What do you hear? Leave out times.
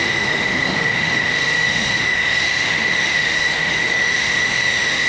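F-16 fighter jet engines running at taxi power: a steady high-pitched whine over a low rumble.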